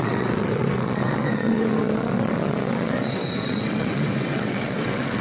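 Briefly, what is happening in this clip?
Steady roadside street noise, a continuous hiss and rumble of traffic.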